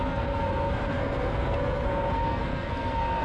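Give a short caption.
PistenBully 600 snow groomer running steadily under load as it pushes snow with its front blade: a dense diesel engine drone with a steady high whine on top.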